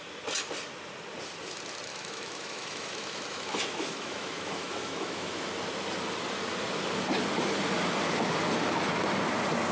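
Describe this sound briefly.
A train hauled by a JNR Class DE10 diesel-hydraulic locomotive approaches and passes.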